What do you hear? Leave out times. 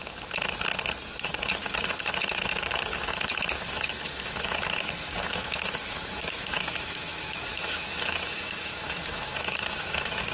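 Polaris four-wheeler driving along a rough dirt trail: the engine runs steadily beneath frequent irregular sharp clicks, knocks and rattles from the bumpy ride.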